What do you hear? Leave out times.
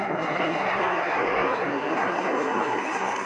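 Jet noise of a MiG-29 Fulcrum's twin Klimov RD-33 turbofans as the fighter manoeuvres in flight: a loud, steady rush.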